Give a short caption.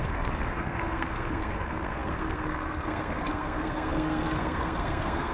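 Steady rumble of a bicycle rolling along a paved path.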